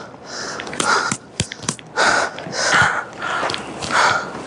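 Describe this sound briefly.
Heavy, irregular breathing close to the microphone, with short sharp clicks between the breaths.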